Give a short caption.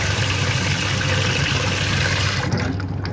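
Kitchen tap running into a pan of water in a sink.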